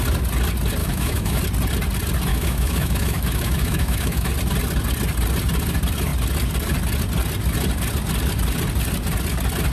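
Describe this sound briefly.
PBJ-1J (B-25J) Mitchell's Wright R-2600 twin-row radial engine idling steadily with its propeller turning, a dense, even low rumble.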